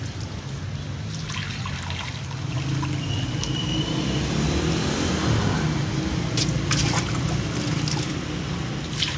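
Liquid trickling over a steady low rumble, with a few sharp clicks about six and a half seconds in and again near the end.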